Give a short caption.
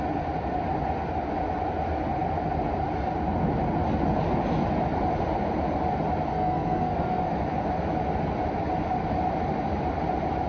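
Prague Metro Line A train, an M1 unit, accelerating.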